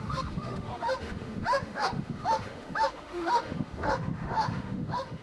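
A working dog barking over and over, about two short, high barks a second, without a break.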